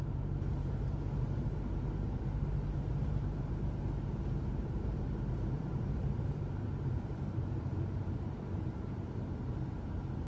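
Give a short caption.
Car driving at a steady speed, heard inside the cabin: a continuous low engine and road rumble.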